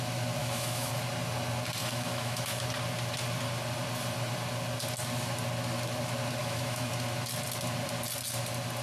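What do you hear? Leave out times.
Steady electric motor hum of a kitchen appliance or fan.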